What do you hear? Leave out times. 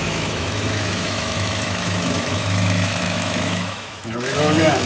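Bubba Li-Ion cordless electric fillet knife running, its reciprocating blades cutting into a whole kokanee salmon behind the head and along the back.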